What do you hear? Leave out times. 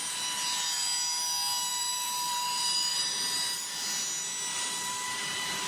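Wellmax MX7203 wood copy shaper running: its spindle cutter shapes wooden brush blocks, a steady machine noise with the cutting of wood.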